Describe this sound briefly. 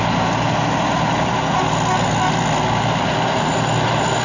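Tracked rice combine harvester running steadily under load as it cuts and threshes, its diesel engine and threshing machinery making a loud continuous drone with a high, slightly wavering whine.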